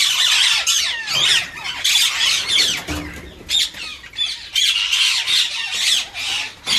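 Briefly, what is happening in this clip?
A flock of Indian ringneck parakeets squawking and screeching continuously, many shrill calls overlapping.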